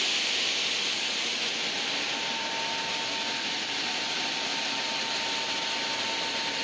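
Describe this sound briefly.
Multi-blade bridge block-cutting saw running through a stone block, its large circular diamond blades grinding with water pouring over the cut.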